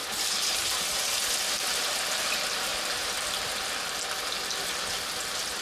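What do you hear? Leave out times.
Batter-coated cauliflower florets deep-frying in hot oil in a kadhai: a steady sizzle that swells louder several times.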